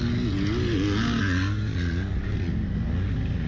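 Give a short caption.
Side-by-side utility vehicle's engine running as it pulls away and moves at low speed, heard from the passenger seat: a steady low rumble with the engine pitch repeatedly rising and falling.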